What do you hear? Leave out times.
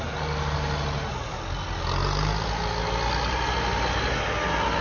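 Kubota M8540 tractor's four-cylinder turbo diesel running under load as it pushes earth with a front dozer blade, the engine note rising and falling again and again as it labours and eases.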